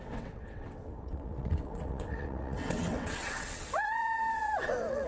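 Water spraying from a newly installed handheld shower head once the valve is turned on, a steady hiss that grows louder about two and a half seconds in. A brief high-pitched squeal sounds about three and a half seconds in.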